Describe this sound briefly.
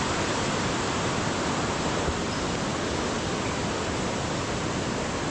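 Rushing water of a cascading mountain stream tumbling over rocks, a steady, unbroken rush.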